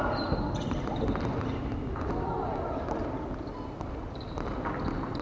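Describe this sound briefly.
Volleyball players' voices calling out across a large gymnasium, with a few sharp knocks of the ball being struck and hitting the wooden court.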